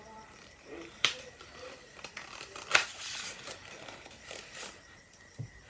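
Pages of a paperback picture book being handled and turned: a sharp click about a second in, then a louder, brief paper rustle about two and a half seconds in.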